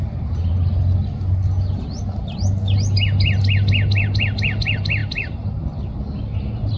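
Northern cardinal singing: a few rising notes about two and a half seconds in, then a quick run of about ten clear down-slurred whistles, roughly four a second, over a steady low rumble.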